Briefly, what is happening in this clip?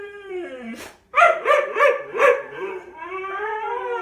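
A husky howling in a string of long, wavering calls that slide up and down in pitch, broken by short yips and barks: an impatient, protesting tantrum to be given its treats.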